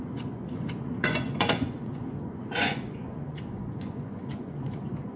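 Cutlery clinking against a plate while eating, with two sharp clinks close together about a second in and a brief scrape a second later. Faint small ticks and a low steady hum lie under it.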